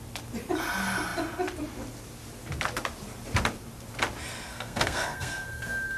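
Scattered knocks and clatters, the sharpest about halfway through, with a brief rustle about half a second in and a faint steady high tone in the second half.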